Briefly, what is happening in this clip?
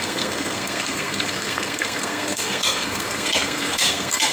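Chicken pieces deep-frying in hot oil in a metal pot, a steady sizzle. Metal tongs click against the pot as the pieces are turned.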